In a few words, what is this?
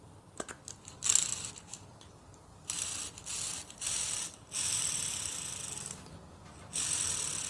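electric motor parts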